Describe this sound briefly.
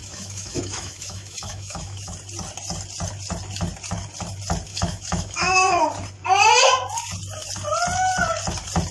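Wire whisk beating thick cake batter by hand in a mixing bowl: quick, even scraping strokes.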